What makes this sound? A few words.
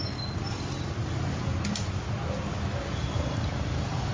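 traffic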